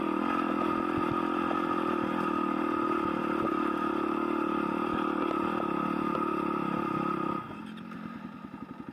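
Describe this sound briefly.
Enduro dirt bike engine running at a steady pace while riding a rough trail, with small knocks from the ground.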